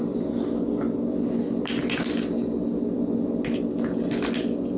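A few light, sharp clicks over a steady low hum: two about two seconds in and two more between three and a half and four and a half seconds in.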